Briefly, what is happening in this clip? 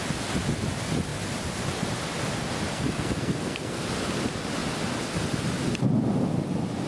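Heavy thunderstorm downpour: a dense, steady rush of rain, with wind buffeting the microphone.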